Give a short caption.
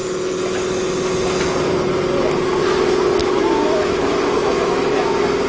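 Enoshima Electric Railway (Enoden) train running along the coast, heard from inside the car.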